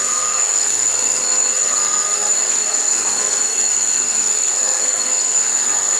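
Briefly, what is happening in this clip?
CNC vertical milling machine cutting with a small end mill, the spindle running at high speed with a loud, steady high-pitched whine.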